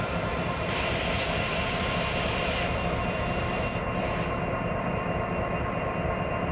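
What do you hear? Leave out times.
Train running on the rails.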